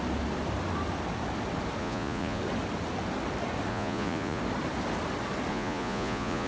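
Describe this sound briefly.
Muddy floodwater from an overflowing creek rushing down a paved street and churning against a wall: a steady, even rush of water.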